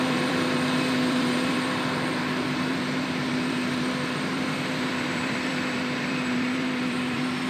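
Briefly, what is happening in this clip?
John Deere 8600i self-propelled forage harvester running under load with a steady mechanical hum from its engine and chopper.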